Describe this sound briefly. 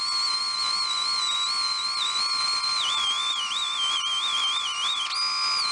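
Pneumatic cut-off wheel cutting through a steel bolt.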